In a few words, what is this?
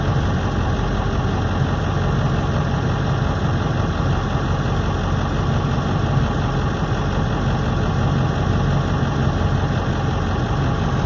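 engine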